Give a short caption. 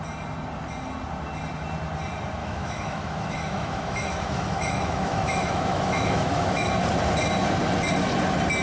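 Freight train's diesel locomotives passing slowly, their engine sound growing louder as they come alongside.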